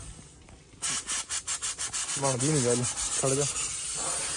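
Water and air spurting from the valve of a tractor's water-ballasted rear tyre as the water is drained: from about a second in, a rapid sputter of about nine spurts a second that settles into a steady hiss.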